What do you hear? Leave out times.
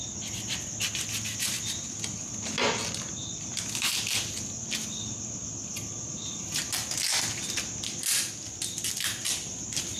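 Kitchen tap running into a stainless steel sink while scallion and herb sprigs are rinsed and handled, with frequent crackling and tearing of the stalks.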